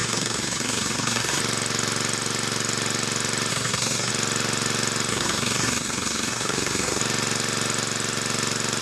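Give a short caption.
An engine running steadily at an even speed, with a fast, regular knocking beat.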